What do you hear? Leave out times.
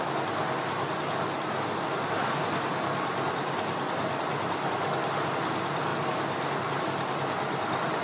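A concrete mixer's engine running steadily.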